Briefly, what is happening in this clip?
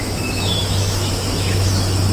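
Outdoor ambience: a steady, high-pitched insect chorus droning without a break, with scattered short bird chirps and a low steady hum underneath.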